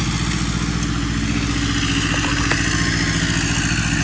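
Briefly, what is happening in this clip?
Tractor engine running steadily.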